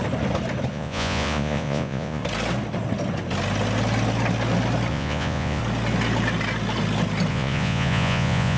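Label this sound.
tractor engine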